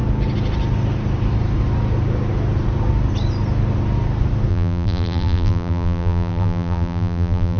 Promenade au fil de l'eau, Chem. des Confins, Aix-les-Bains, France - Ambiance du sentier
Au bord du sentier de la promenade au fil de l'eau. le murmure des feuillages, les bruissements des roseaux agités par la brise, quelques mésanges et merles, les bruits d'un chantier voisin, bateau sur le lac.....